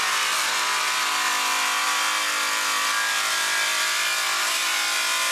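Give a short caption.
Electric right-angle buffer running a yellow buffing wheel against an aluminum driveshaft, a steady high motor whine. Its pitch sags and recovers several times as the wheel is pressed onto the shaft and eased off.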